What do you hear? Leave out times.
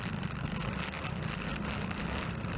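Onboard sound of a mini wedge dirt-track race car under way: its engine runs hard and loud under a steady rush of noise over the open cockpit.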